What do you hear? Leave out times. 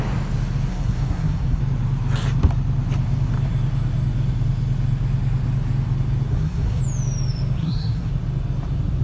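2017 Porsche Panamera Turbo's twin-turbo V8 idling steadily, a low even hum.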